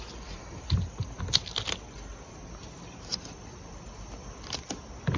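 Scattered light clicks and taps, with soft thumps about half a second in and near the end, from hands handling a plastic-film-covered solar panel on a car roof.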